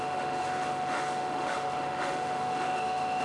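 Steady cab noise of a CN SD40-2 diesel-electric locomotive working under power, its EMD 16-cylinder two-stroke engine running over a constant high tone, with a few faint knocks.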